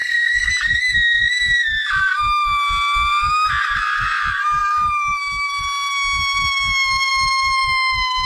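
A woman's long, high-pitched scream over a fast, throbbing heartbeat-like pulse of about four beats a second. The scream drops in pitch about one and a half seconds in, holds, then slides down near the end and cuts off abruptly.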